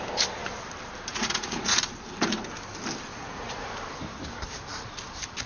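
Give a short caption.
Walk-behind lawn mower being shifted on concrete: its plastic wheels roll and its handle and deck rattle.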